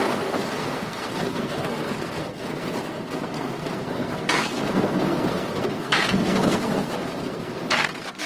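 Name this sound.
breaking ice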